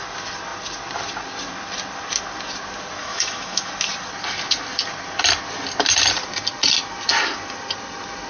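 Small ticks and clicks of a precision screwdriver working at the metal base of a die-cast Matchbox model car. About five and a half seconds in come a few louder clacks and short scrapes as the die-cast car bodies are handled and set down on a cutting mat.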